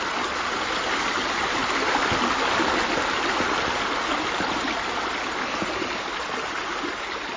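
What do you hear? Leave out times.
Running, splashing water.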